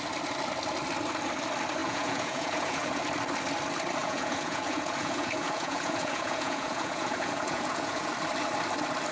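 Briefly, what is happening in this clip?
Pumped water gushing out of a pipe into a concrete cattle trough, splashing steadily onto the water surface as the trough fills.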